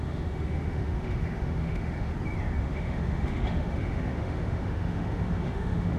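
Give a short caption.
Outdoor backyard ambience: a steady low rumble.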